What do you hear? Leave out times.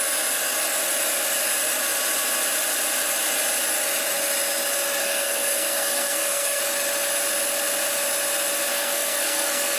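Hoover Sprint Quickvac upright vacuum cleaner switched on.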